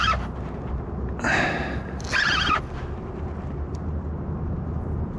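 Van Staal VR spinning reel's drag giving line in three short rips, about a second apart, as a hooked stingray pulls against it.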